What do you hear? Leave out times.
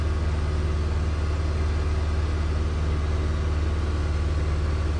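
Robin DR400 light aircraft's piston engine and propeller droning steadily in flight, heard from inside the cockpit.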